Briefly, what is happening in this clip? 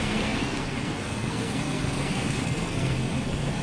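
Steady street traffic noise, with motor engines running close by as vehicles pass.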